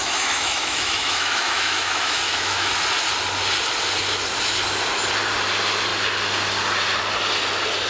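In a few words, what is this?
turboprop aircraft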